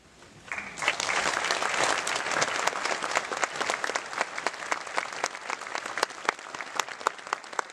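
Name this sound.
applause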